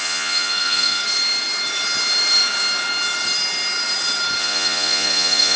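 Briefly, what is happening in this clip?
AV-8B Harrier II's Rolls-Royce Pegasus turbofan running with a steady high whine over a jet rush.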